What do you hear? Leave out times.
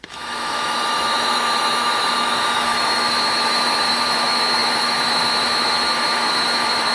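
Electric heat gun blowing hot air steadily to shrink heat-shrink butt connectors on spliced wires.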